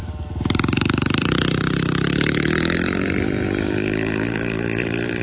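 Dirt bike engine opening up hard about half a second in, then running at high, steady revs that ease slightly.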